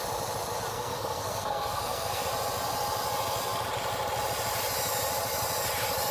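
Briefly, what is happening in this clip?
Huina 580 RC excavator's electric motors and gearboxes whining steadily as the boom, arm, bucket and turntable work.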